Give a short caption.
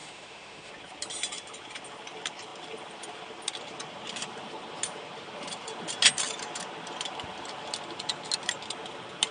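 Sheet-metal panels of a folding camp wood stove clinking and rattling as they are handled and fitted together.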